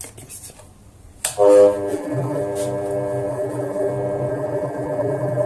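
Rikon bench grinder switched on with a click a little under one and a half seconds in: the motor starts with a brief loud surge and then runs steadily with a hum and a whine, spinning the CBN wheel at low speed.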